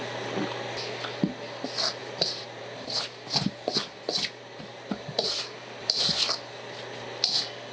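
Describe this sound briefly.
Flour being worked into a large batch of bread dough: irregular scrapes, taps and handling sounds in a bowl.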